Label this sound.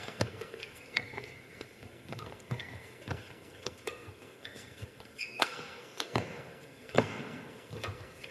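applause, badminton rally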